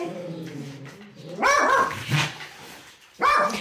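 A dog barking: one loud bark about one and a half seconds in and a shorter one near the end, over faint voices.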